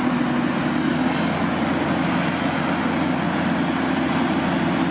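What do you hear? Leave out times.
New Holland TM140 tractor's six-cylinder diesel engine running steadily.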